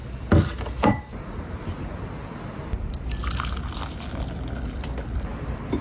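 Two sharp knocks about half a second in, half a second apart, as an upturned cup-noodle cup of fried rice is knocked down onto a plate; then soup pouring from a frying pan into a small ceramic bowl.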